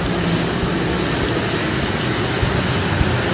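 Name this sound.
engine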